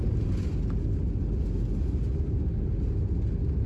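Airliner cabin noise as the plane rolls along the runway after landing: a loud, steady low rumble.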